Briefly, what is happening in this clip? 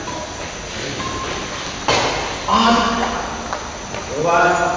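Men's voices calling out and talking in short bursts in a badminton hall.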